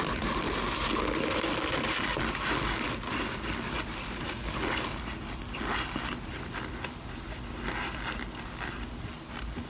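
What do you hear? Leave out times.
Cornstarch chunks giving light crunches and squeaks.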